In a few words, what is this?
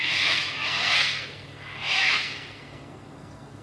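cockatoo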